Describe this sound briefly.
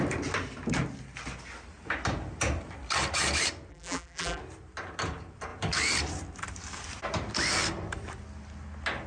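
Knocks, clunks and rattles of a clothes dryer's sheet-metal panels and parts being taken apart, with short runs of a cordless impact driver.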